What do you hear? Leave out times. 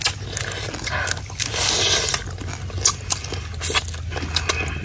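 Close crunching and chewing of crispy deep-fried chicken feet, many sharp crackles as the bones and skin are bitten through.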